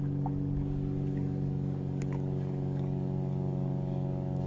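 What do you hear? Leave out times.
A steady motor drone holding one constant pitch.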